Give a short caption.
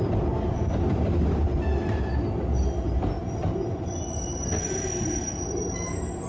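JR Kyushu 415-series electric train pulling into the platform, its wheels rumbling and rattling over the rails.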